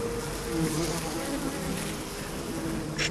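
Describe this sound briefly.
Honey bees buzzing in a steady drone.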